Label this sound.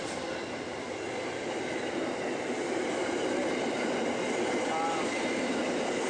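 passenger train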